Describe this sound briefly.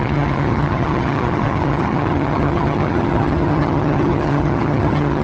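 Steady rumble of road traffic on a road-and-rail bridge, mixed with a metro train approaching along the bridge's rail deck.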